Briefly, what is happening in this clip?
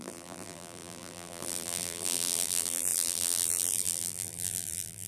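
Suzuki Forenza sedan driving slowly along a gravel driveway: its four-cylinder engine running and its tyres hissing on the gravel.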